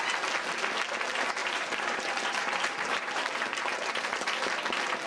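Steady applause from a roomful of people, choir singers and listeners clapping together.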